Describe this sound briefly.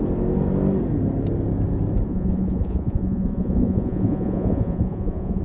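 Cadillac CTS-V's V8 heard from inside the cabin on track, its note rising under acceleration and falling off again several times, over a steady low drone of road noise.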